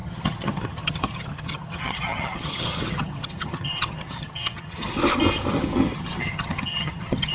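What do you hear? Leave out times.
People eating braised spicy seafood with chopsticks.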